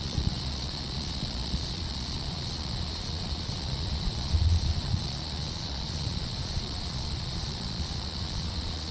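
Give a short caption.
Steady high-pitched chorus of insects, with low rumble and bumps of wind on the microphone.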